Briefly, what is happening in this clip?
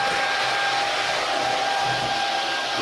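Sound decoder in an H0 model Taurus electric locomotive playing its running sound through the model's small speaker.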